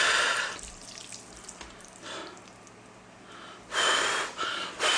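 A man blowing on a lifted chopstick-load of jjajang noodles: a breathy rush at the start, then two or three short puffs from about four seconds in, the later ones with a faint thin whistle.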